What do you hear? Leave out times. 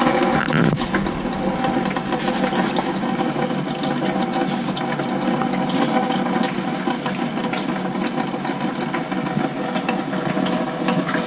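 Gear oil draining off the loosened rear differential cover, trickling and splattering in thin streams into a drain pan below, over a steady hum.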